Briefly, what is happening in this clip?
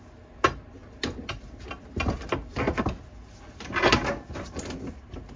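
Metal hand tools clinking and clattering on a workbench as they are picked through and handled, in several short bursts.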